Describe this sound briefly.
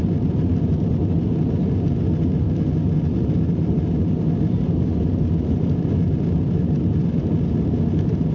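Airbus A320 jet engines at climb power heard from inside the passenger cabin during lift-off and climb-out: a loud, steady, low roar that holds at an even level throughout.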